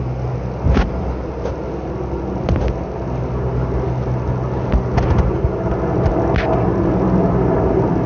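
Steady, distant rumble of a military helicopter passing overhead. Several sharp clicks stand out over it, the loudest about half a second in and another about two-thirds of the way through.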